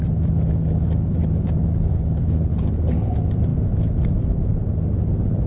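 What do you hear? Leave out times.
A steady low motor hum with several fixed low pitches runs throughout, like an engine running at constant speed.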